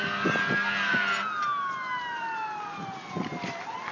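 Emergency vehicle siren in a slow wail, its pitch rising to a peak about a second in, falling steadily until near the end, then starting to climb again.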